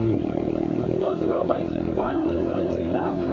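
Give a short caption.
Chinese dirt bike's engine running steadily under way as it is ridden along a road.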